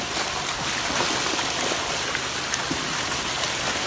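Flash-flood debris flow of muddy water carrying a mat of logs and branches: a steady churning, rushing noise with a few faint clicks.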